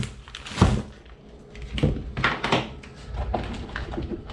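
Handling noise of packaged parts: clear plastic bags rustling and several light knocks as items are lifted and set down in a cardboard box, the loudest knock about a second in.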